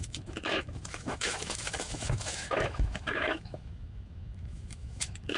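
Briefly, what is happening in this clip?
Plastic shrink wrap being torn and peeled off album packaging, crinkling in irregular rustles, with sharp clicks and taps of the album cases being handled on a table.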